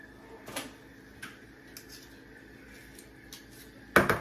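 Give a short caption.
Spice shaker shaken hard over a mixing bowl.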